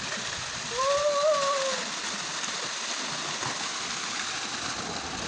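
Steady rush of water pouring from a large pipe outlet and splashing onto a man and into the water of a concrete tank. About a second in, a short drawn-out vocal cry rises and falls over the splashing.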